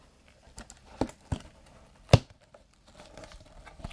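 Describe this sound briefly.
A cardboard shipping box being opened by hand: packing tape torn off and the cardboard flaps scraped and handled.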